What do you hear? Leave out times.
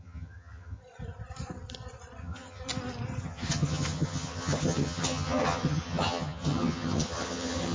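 Russian honey bees buzzing in a steady hum over an opened hive.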